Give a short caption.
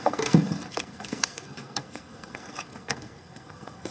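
Hands working with car wiring and plastic parts.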